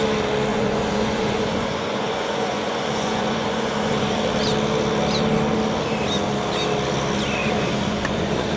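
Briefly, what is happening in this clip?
Kubota M6040SU tractor's diesel engine running at a steady speed under load, pulling a disc plough through wet paddy mud.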